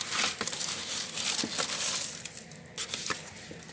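Paper rustling and crinkling with light taps and ticks as craft items are pulled out of a paper envelope and handled. The rustling is busiest in the first half and thins out after about two seconds.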